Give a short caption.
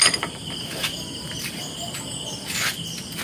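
Steady high chirring of insects, with a few sharp metal clanks.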